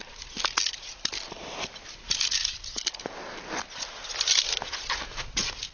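Arrows being pulled out of a foam block archery target and clattering together in hand: a string of sharp clicks and ticks with a few short scraping rustles.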